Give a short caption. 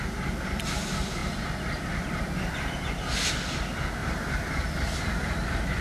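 WDM-3D diesel-electric locomotive's engine running as it approaches hauling a passenger train, its low, steady note growing louder.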